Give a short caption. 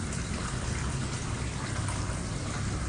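Steady trickle of running water with a low steady hum underneath.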